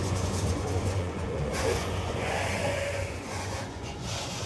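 Freight train of open wagons rolling past on the track: a steady low rumble of wheels on rail, changing in character about one and a half seconds in.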